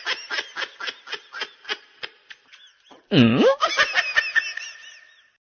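High-pitched snickering laughter in quick, even pulses, about four to five a second. A loud swooping tone that drops and rises again cuts in about three seconds in, and the laughter then fades away near the end.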